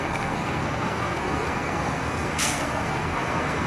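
City transit bus driving slowly across a parking lot, its diesel engine running with a steady rumble, and a short hiss about two and a half seconds in.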